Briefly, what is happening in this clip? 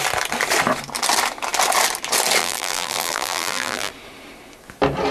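Plastic bag around a computer power supply crinkling in irregular bursts as it is handled and lifted out of its box.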